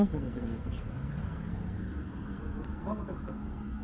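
Steady low rumble of a motor vehicle, with a faint hum that rises slightly in pitch over the first couple of seconds. A short 'hmm?' at the start and a brief voice about three seconds in.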